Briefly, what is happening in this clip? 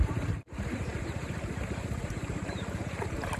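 Shallow river running over rocks: a steady wash of flowing water.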